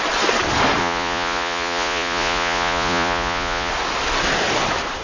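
Steady rushing of ocean water, with no pitch or rhythm, fading away near the end.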